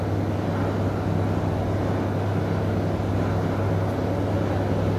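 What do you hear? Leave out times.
Steady low hum with a faint hiss behind it, unchanging throughout, with no ticks or beeps.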